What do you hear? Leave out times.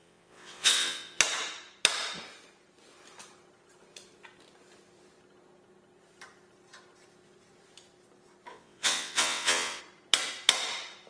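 Metal-on-metal tapping as locking pliers strike a socket to drive the new bottom bearing into a caster housing.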